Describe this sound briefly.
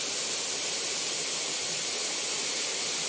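Steady rush of water falling from a waterfall about 20 metres high, an even hiss with no distinct events.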